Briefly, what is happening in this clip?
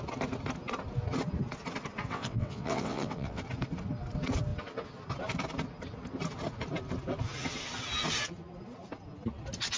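Irregular knocks, taps and scrapes of copper gutter and downspout parts being handled and fitted.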